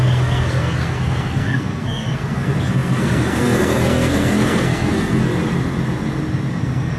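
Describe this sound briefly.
A steady low mechanical hum, with a few faint, short high chirps scattered through it from a caged young male Oriental magpie-robin.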